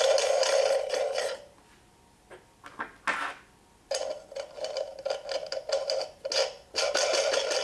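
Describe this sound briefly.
Steel nuts being spun by hand down a threaded steel rod inside nested terracotta pots: a fast, steady run of fine clicks.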